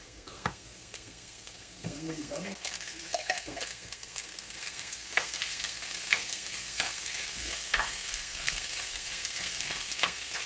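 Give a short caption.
Chicken, asparagus and red onion sizzling in a hot skillet.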